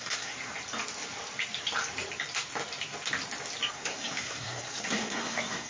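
Potato-and-onion pakoras deep-frying in hot oil in a kadhai: a faint sizzle with scattered small crackles and pops while they are turned over.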